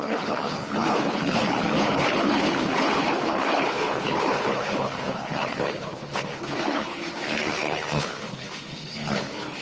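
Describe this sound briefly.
Electric 700-size RC helicopter flying 3D aerobatics: its Scorpion HK-4525 brushless motor and 700 mm main rotor blades whine and whoosh, the pitch bending up and down and the loudness swelling and fading as it flips and rolls.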